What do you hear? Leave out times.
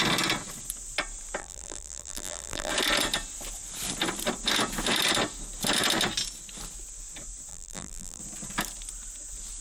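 Heavy steel chain clinking and rattling in irregular bursts as it is handled and hooked to the back of an ATV, over a steady high insect drone.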